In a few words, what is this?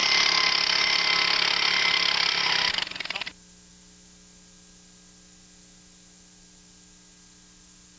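power auger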